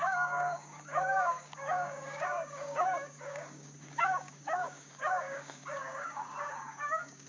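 Bluetick hounds baying on a running rabbit's track: a steady string of short, rising-and-falling bawls, about one or two a second, which shows the hounds are hot on the trail.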